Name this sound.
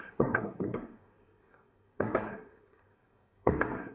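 fireworks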